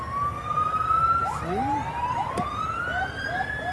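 Fire truck sirens wailing. A long tone rises, drops sharply about one and a half seconds in, then rises again and slowly falls, while a second siren gives a quick run of short rising whoops in the middle.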